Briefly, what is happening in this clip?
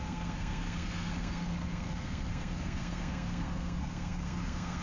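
Amphibious microlight trike's engine droning steadily from a distance, an even engine note that barely changes.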